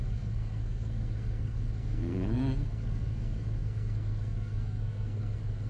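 RAM pickup's engine running at idle with a steady low drone. A brief vocal sound comes about two and a half seconds in.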